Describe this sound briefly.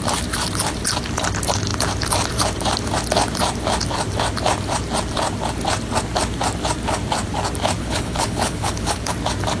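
Holland Lop rabbit chewing cabbage.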